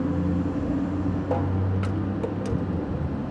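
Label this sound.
crane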